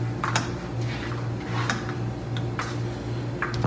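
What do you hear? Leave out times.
A phone camera being handled and picked up.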